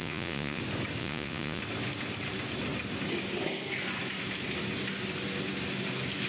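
Electric-driven mustard oil expeller running steadily: a continuous loud mechanical din with a low hum.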